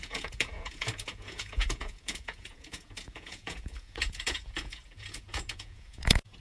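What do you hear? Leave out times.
Long-handled deck brush scrubbing a bloody boat surface, its stiff bristles scraping and knocking in irregular strokes.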